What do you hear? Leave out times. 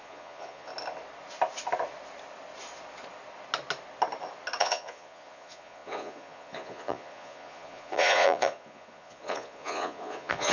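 Metal engine parts clicking, clinking and scraping as a Saito FA170R3 model-engine crankcase is handled and set up on a hand arbor press for bearing installation.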